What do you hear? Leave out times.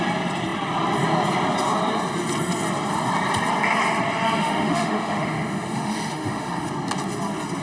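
Indistinct murmur of many voices chattering in a large parliamentary chamber, a steady low hubbub with no single voice standing out.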